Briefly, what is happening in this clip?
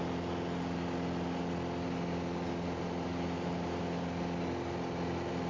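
Piper PA-28-161 Warrior's four-cylinder Lycoming O-320 engine and propeller running steadily at takeoff power through lift-off and the climb-out, heard inside the cabin.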